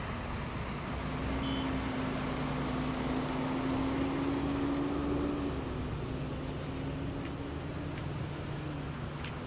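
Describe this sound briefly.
Slow road traffic: car engines running at low speed.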